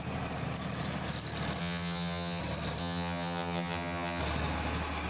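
Sonalika DI-50 RX tractor's diesel engine running steadily under load while driving a rotary tiller through the soil.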